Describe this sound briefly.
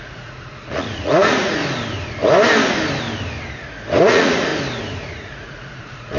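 Triumph Street Triple RS's three-cylinder engine revved while standing in neutral: five sharp throttle blips, each rising fast and falling back more slowly to idle, through the redesigned exhaust.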